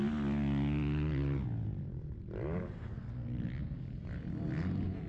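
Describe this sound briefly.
Motocross bike engines revving hard and passing one after another, their pitch rising and falling as riders throttle up and back off for the jumps.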